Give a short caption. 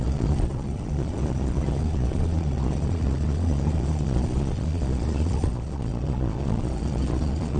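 Hydraulic excavator's diesel engine running steadily under load as the bucket digs and swings, heard from inside the operator's cab, with a few short knocks and rattles.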